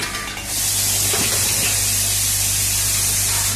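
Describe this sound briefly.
Vibratory bowl feeder running with a steady electric hum while screws and small metal parts clink and rattle along its spiral track.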